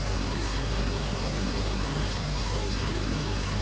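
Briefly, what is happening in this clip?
Steady hiss with a low electrical hum underneath and no other sound.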